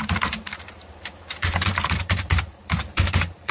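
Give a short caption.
Computer keyboard typing: quick runs of key clicks with short pauses between them, over a faint low hum.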